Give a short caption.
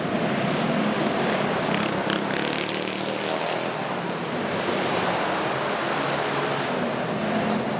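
Several racing mini bikes' small single-cylinder four-stroke engines running hard around a dirt track.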